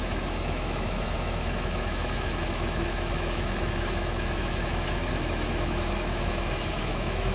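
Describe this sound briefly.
Scania R560 V8 diesel engine running steadily, powering the hydraulics of the truck-mounted Fassi F245A crane as the boom is unfolded and raised.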